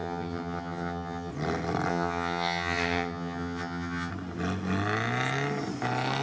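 UAZ off-roader's engine revving hard as it pushes through deep mud, the revs climbing and dropping again in surges every two to three seconds.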